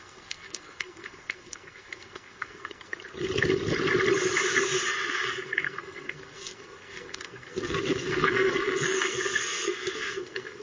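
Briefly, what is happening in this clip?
A scuba diver breathing out through the regulator underwater.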